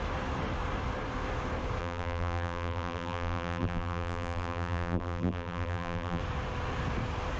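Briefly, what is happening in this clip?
Mountain bike rolling fast over a dirt trail: a steady rush of wind on the camera microphone over the rumble of the tyres, with a thin steady hum above it.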